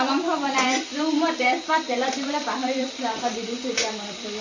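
Duck meat frying and sizzling in a wok over a wood fire, stirred with a metal ladle that knocks against the pan about a second in and again near the end. A high-pitched voice rises and falls over the sizzle.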